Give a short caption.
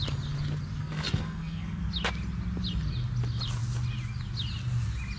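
Outdoor park ambience: birds chirping over a steady low hum.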